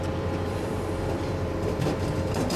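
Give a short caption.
Refrigerated bento vending machine dispensing a lunch box: a steady hum with scattered clicks and knocks as the item is delivered.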